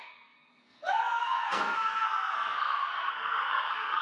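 A person screaming: one long scream that starts suddenly about a second in and slowly drops in pitch, with a sharp thump shortly after it begins.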